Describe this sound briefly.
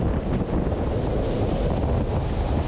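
Wind blasting across the microphone aboard a boat under way, mixed with the rush of water; a loud, steady noise throughout.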